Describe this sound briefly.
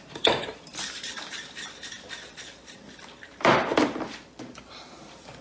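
Stainless steel cocktail shaker clanking and rattling.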